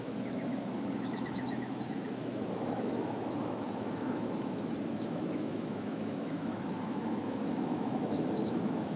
Weston Dairy Campsite, Worth Matravers, Swanage, UK - Early Sunday morning in a Dorset Field
Campsite at 5.17am on a Sunday. Everyone is asleep. There's some traffic/farm noises coming from somewhere but I can't work out where.
Tascam DR40, built-in mics, lo-pass on.
Levels were up quite high so a bit of noise has been introduced.